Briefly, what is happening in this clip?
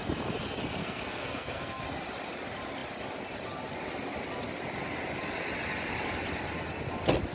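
Steady noise of surf breaking on a beach, mixed with wind rushing over the microphone.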